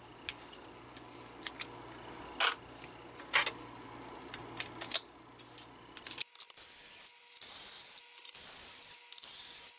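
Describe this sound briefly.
Plastic housing of a Honeywell HW-690 window fan being handled on a workbench, giving scattered clicks, knocks and rubbing.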